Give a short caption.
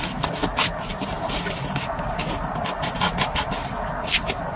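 Origami paper crinkling and rustling as a folded paper crane is handled and its creases pressed, with many small sharp crackles and taps, two of them louder than the rest.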